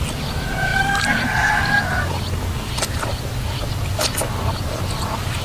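A rooster giving one drawn-out call about half a second in, over a low steady rumble, followed by a few sharp clicks of someone eating.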